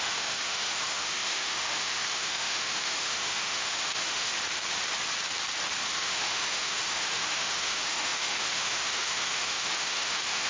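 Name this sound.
rain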